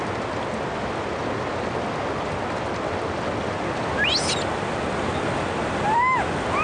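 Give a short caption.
Steady rush of flowing hot-spring water.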